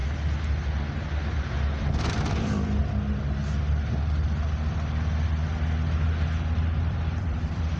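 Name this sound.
vehicle engine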